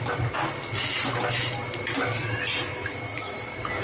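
Steel spoon stirring thick cooked dal in a metal saucepan: wet stirring with several sharp clinks and scrapes of the spoon against the pan.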